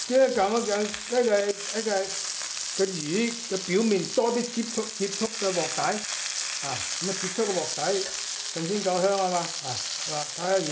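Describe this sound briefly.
Tilapia fillets pan-frying in oil in a stainless steel skillet, with a steady sizzle.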